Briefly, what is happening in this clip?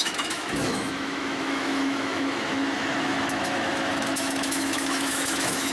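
Shark 1100 scrap shear running as its press head comes down and crushes a bundle of rebar and scrap sheet.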